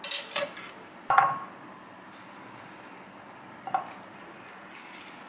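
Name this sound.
knife chopping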